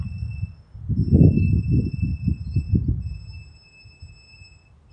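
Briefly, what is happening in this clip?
Street traffic passing through a city intersection.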